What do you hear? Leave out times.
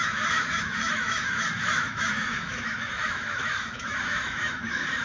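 A large flock of crows cawing all at once, many overlapping calls merging into a continuous din that never breaks.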